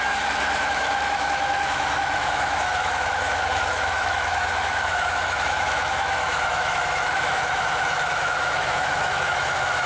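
Victory Freedom 106 V-twin engine of a 2016 Victory Cross Country idling steadily, with a steady whine over the low pulsing of the idle.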